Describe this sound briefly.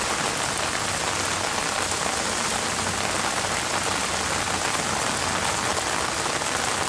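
Steady, even rainfall.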